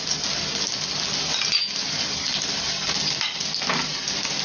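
Egg-and-cornflour-coated prawns shallow-frying in a little hot oil in a frying pan: a steady sizzle with scattered pops and clicks. A spoon turns the prawns in the pan near the end.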